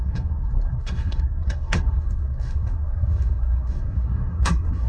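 Light clicks and knocks of a Burgtec Penthouse Mk5 metal flat pedal being handled and threaded onto a mountain bike's crank arm, with two sharper clinks about two seconds and nearly five seconds in, over a steady low hum.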